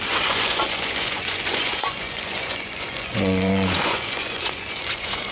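Clear plastic zip bags crinkling and rustling as gear is handled, with a sharp click about two seconds in. A short hum of a man's voice about halfway through.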